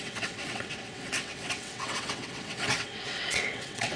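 Steel nib of a Jinhao 992 fountain pen scratching faintly across Rhodia paper in quick handwriting strokes.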